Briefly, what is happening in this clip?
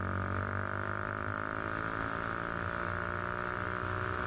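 Motorcycle engine running under way, its pitch sliding up and down as it speeds up and slows.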